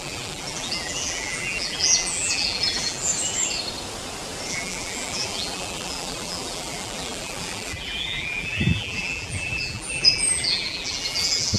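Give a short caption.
Small birds chirping and twittering over a steady background hiss.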